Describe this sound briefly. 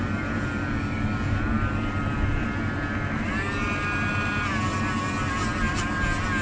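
Dremel Micro cordless rotary tool spinning a felt polishing wheel, buffing plastic polish into a clear plastic part.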